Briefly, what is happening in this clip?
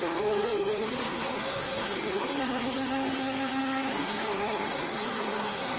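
ABA surface grinding machine running with a steady machine hum made of several held tones.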